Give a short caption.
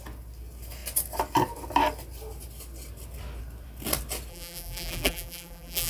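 Handling noises from cardboard model-making at a table.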